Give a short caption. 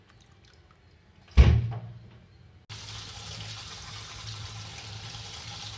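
Kitchen tap running into a plastic bowl of vegetables in a steel sink.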